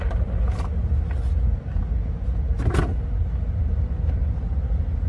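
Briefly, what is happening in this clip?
Cardboard packaging and the plastic body of an RC monster truck being handled as it is lifted from its box.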